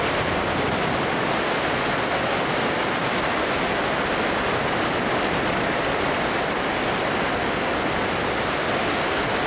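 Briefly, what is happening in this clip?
Sea surf washing onto the shore: a steady, unbroken hiss of small waves that swells and eases gently, with no single crash standing out.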